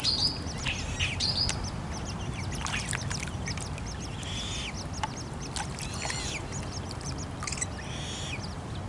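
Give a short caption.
Birds calling: runs of short, high chirps.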